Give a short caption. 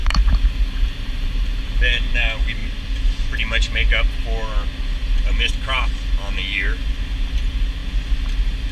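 Tractor engine running steadily under load, heard from inside the cab as a low rumble.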